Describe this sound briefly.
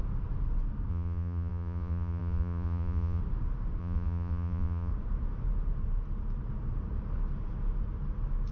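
Cabin sound of a 2024 Audi S3 on the road.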